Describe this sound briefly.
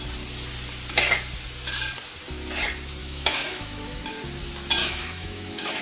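A spoon stirring and scraping through a large aluminium pot of chopped onions frying in coconut oil.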